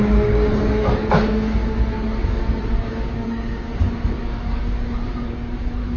Ruifang, New Taipei City - Railway platforms